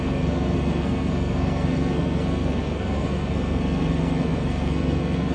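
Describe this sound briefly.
Steady car engine hum heard from inside the cabin, with some swelling and easing in its low tones.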